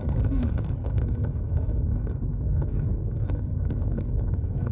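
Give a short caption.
Road noise inside a moving car's cabin: a steady low rumble from the tyres and drivetrain, with many small knocks and rattles from a rough road surface.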